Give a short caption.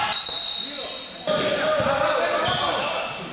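A basketball being bounced on an indoor court during a game, with players' voices and calls. The sound echoes in a large sports hall.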